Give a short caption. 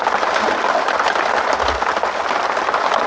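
Rain falling on a tent: a steady hiss of rain on the fabric, dotted with many small sharp drop hits and now and then a louder one.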